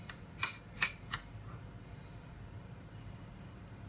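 A spoon clinking against a baking tray four times in quick succession within the first second and a half, the middle two sharpest, as stuffing is spooned into potato cups.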